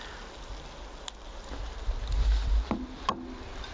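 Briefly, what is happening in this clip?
Serving spatula scraping the food and knocking against a metal baking tray and plates.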